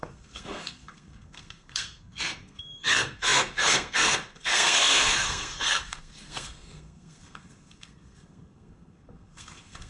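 Cordless drill run in several short trigger bursts, then for about a second, with rustling and handling noise close to the microphone around it.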